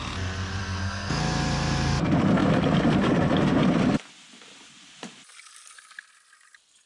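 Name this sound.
two-stroke engine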